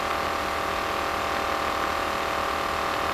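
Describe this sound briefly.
Steady drone of an RV-9A light aircraft's engine and propeller in cruise flight, heard inside the cockpit, with a steady hum over it.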